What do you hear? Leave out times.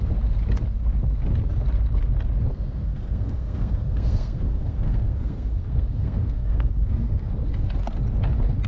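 Wind buffeting the microphone while mountain biking, a steady heavy rumble, with scattered clicks and rattles from the bike over rough ground.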